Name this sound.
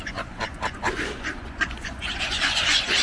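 ducks and geese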